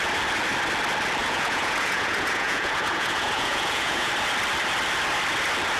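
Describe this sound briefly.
Homemade outboard motor built from a lawnmower engine, running steadily and very loud, its propeller churning water in a barrel test tank.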